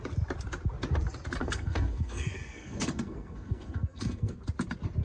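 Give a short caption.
Freshly landed yellowtail snapper flopping on a boat deck: a fast, irregular run of slaps and knocks.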